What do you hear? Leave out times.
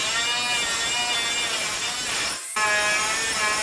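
Small handheld power sanding tool with a flap-wheel head sanding the engine bed.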